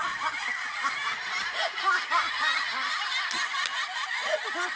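Many people laughing together in a dense, continuous wash of chuckles and snickers, like a laugh track.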